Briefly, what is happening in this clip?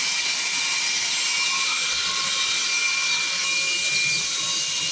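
A large mass of Goliath chicks peeping all together, a dense and steady high-pitched chorus.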